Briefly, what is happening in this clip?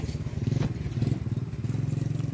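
A small engine idling steadily, a low pulsing hum, with a few light knocks.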